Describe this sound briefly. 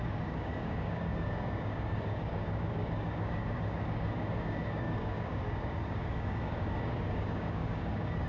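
Diesel limited express railcar's engines running steadily.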